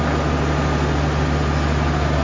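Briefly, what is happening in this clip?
A train's diesel engine running with a steady low drone and a thin, constant high tone above it, over an even wash of station noise.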